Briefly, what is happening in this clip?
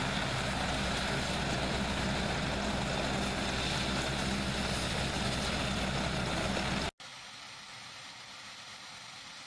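An HH-101A Caesar helicopter running on the ground: the steady, loud noise of its three turboshaft engines and turning rotor.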